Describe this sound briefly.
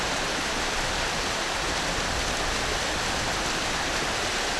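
Mountain stream tumbling over rocks in small waterfalls.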